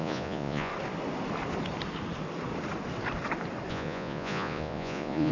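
Steady rushing of shallow water running through wet grass, with scattered faint splashes and rustles.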